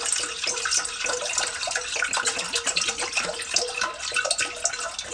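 Water pouring in a steady stream from a large jug into a stainless steel cooking pot, splashing and gurgling, with a faint steady ring from the pot.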